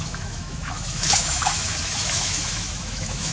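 Water splashing and trickling as macaques move through shallow floodwater, with a louder splash about a second in.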